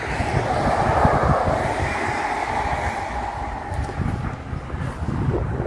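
A car passing on the road, its tyre and engine noise swelling about a second in and fading away over the next few seconds, with wind buffeting the microphone.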